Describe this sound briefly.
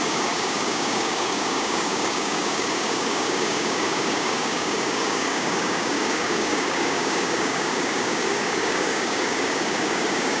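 A wide, fast river rushing over a rocky bed and shallow rapids: a steady, even rush of water.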